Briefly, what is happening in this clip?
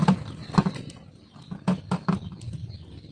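Hands peeling the scalded inner skin off goat tripe on a steel plate.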